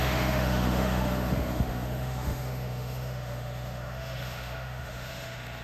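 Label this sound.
tractor engine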